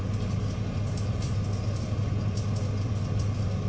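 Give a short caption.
Steady low machine hum, unchanging throughout, with faint scattered crackles above it.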